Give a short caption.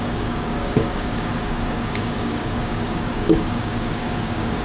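Crickets trilling steadily at a high pitch, with a few sharp clicks.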